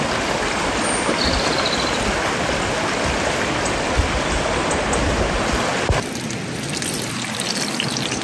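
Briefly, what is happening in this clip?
Water pouring and splashing off a cutting board of greens into a shallow, running stream, with the river flowing steadily.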